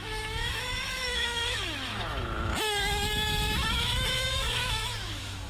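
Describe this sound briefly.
1/8-scale nitro GT RC cars with REDS GT 5T engines lapping the track: high-pitched nitro engines revving up and down through the corners and straights, more than one engine heard at once.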